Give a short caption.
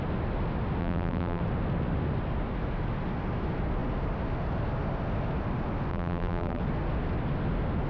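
Wind buffeting an outside-mounted camera microphone on a car at road speed, mixed with tyre and road noise: a loud, steady, low rumble with no clear engine note.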